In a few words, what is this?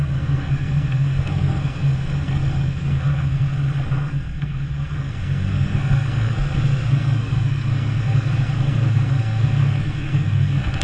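vehicle engine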